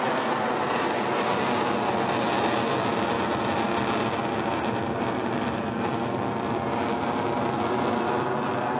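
F-16 Fighting Falcon's Pratt & Whitney F100 turbofan: a loud, steady jet roar as the fighter flies its display turns, with faint tones in it that bend slowly in pitch.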